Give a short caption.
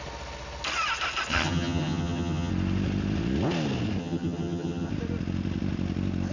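A 2013 Honda CBR1000RR's inline-four engine breathing through an aftermarket muffler is started.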